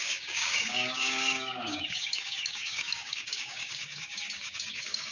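Hand sieve being rubbed and shaken through crushed biscuit powder: a soft, steady scratchy rustle of powder and grains against the mesh. About a second in, a single low drawn-out call, like a cow lowing, sounds faintly for just over a second.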